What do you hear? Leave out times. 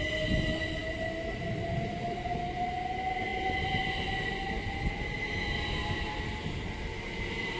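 Class 387 Electrostar electric multiple unit accelerating away from the platform, its traction motor whine rising steadily in pitch over a steady high whine.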